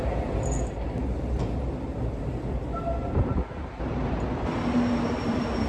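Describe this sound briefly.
Montreal metro train, a rubber-tyred subway train, running in the station with a loud, continuous rumble.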